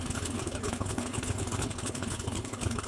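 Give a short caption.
Twin-turbo Chevrolet Silverado pickup's engine running at a steady idle just after starting.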